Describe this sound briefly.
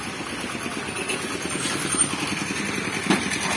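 Engines of road vehicles crossing close by, a three-wheeled goods carrier and heavy tipper trucks among them.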